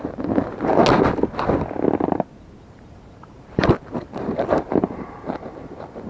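Irregular close rustling and clicking as clothing and fishing tackle are handled near the microphone. There is a loud cluster about half a second in. After a brief lull, a sharp click comes about three and a half seconds in, followed by more scattered rustles.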